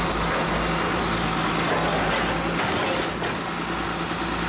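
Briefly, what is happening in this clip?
Heavy diesel engines of a Cat 312B excavator and a loaded truck running hard while the truck is pushed through deep mud, with people's voices over them.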